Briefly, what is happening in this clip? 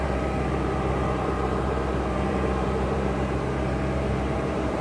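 Case 100 HP farm tractor's diesel engine running steadily, heard from the operator's seat as the tractor works across a flooded paddy.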